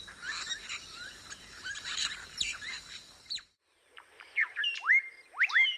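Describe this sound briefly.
Birds chirping and calling in a dense chorus with high steady tones.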